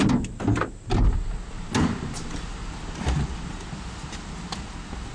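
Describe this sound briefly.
A series of sharp clunks and knocks.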